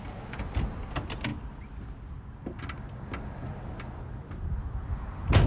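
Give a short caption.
Clicks and knocks from a 1993 Chevy G20 van's door and cab as someone gets in to drive.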